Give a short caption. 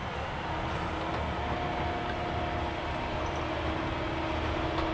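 Excavator's diesel engine running under load with its hydraulics whining, the pitch shifting as the machine works. A few sharp knocks.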